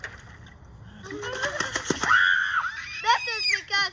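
Water splashing in a galvanized metal washtub as small children reach in for apples, with children's high-pitched squeals and voices over it, loudest in the second half.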